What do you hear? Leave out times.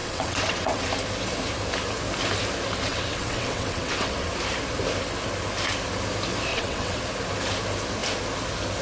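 Thin potato chips deep-frying in oil in a steel kadai, with a steady sizzle, while a perforated steel skimmer stirs them and clicks and scrapes against the side of the pan.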